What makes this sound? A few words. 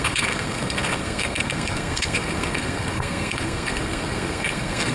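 metal tubing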